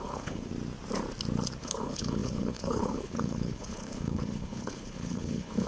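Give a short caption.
Kitten purring steadily in soft rapid pulses, with small irregular sucking clicks as it suckles.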